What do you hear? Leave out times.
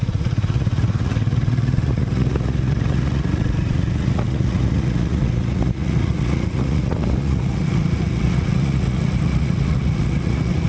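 Harley-Davidson X440's 440 cc single-cylinder engine on its stock exhaust, running steadily under way with its note rising and falling slightly with the throttle.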